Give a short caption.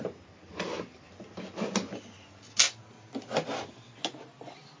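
Walnut end-grain strips being set down and shuffled into place by hand on a workbench: a string of irregular light wooden knocks and clacks with a few short scuffs.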